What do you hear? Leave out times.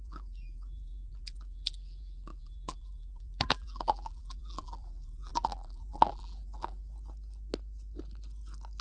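Close-miked biting and chewing of a dry, crunchy food.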